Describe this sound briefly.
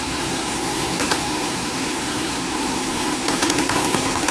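Typing on a laptop keyboard.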